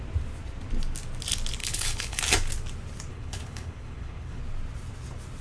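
Wrapper of an Allen & Ginter trading-card pack crinkling and tearing as the pack is ripped open by hand, with the densest crackling about one and a half to two and a half seconds in, then cards being handled.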